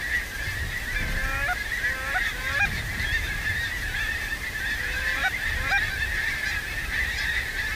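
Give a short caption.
Geese honking: single loud honks and short runs of honks over a steady chorus of many distant birds.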